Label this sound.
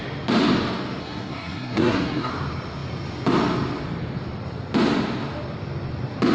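ball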